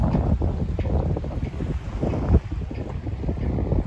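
Wind buffeting the microphone in uneven gusts, a low, blustery noise that eases somewhat in the second half.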